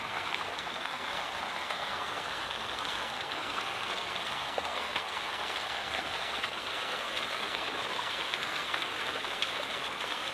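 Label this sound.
running water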